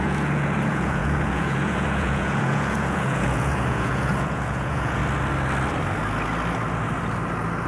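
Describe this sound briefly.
Two Mahindra Arjun 555 diesel tractors hitched in tandem, running steadily under heavy load as they pull one two-bottom mouldboard plough for deep ploughing.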